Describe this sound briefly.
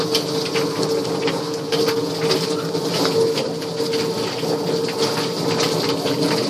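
Stainless-steel drum chicken plucker running: a steady electric-motor hum as the plate spins, with irregular light knocks and slaps as several chicken carcasses tumble against the rubber plucking fingers.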